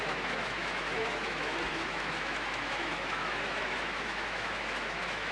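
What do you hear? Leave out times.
A concert audience applauding steadily, with voices in the crowd.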